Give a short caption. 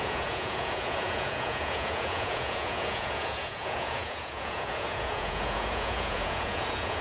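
Loaded covered hopper cars of a grain train rolling past at speed: a steady rush of steel wheels on rail, with irregular faint clicks.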